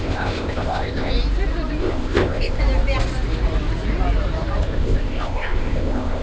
Place La Fayette, Angers, France - (595) Marché La Fayette
Binaural recording of Marché La Fayette.
recorded with Soundman OKM + Sony D100
sound posted by Katarzyna Trzeciak